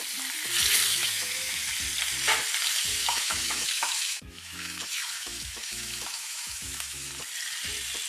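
Fish steaks shallow-frying in hot oil in a pan: a steady sizzle, with short scrapes and knocks of a spatula against the pan as pieces are laid in and turned. The sizzle dips briefly about four seconds in.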